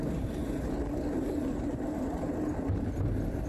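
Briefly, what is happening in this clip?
Steady, loud riding noise from a moving bicycle: wind rushing over the camera microphone and tyres rolling on the paved path, continuous with no breaks.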